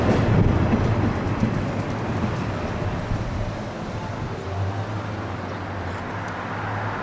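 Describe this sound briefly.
103-series electric commuter train passing close by.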